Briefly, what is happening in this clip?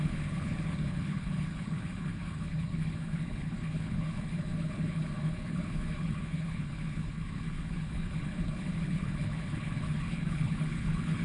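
Car driving at a steady pace: a constant engine drone with road and wind noise, picked up by a camera on the car's roof.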